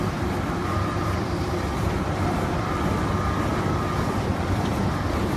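Automatic band-saw toilet paper roll cutting machine running: a steady mechanical drone from its motors, blade and conveyor, with a faint high whine that comes and goes.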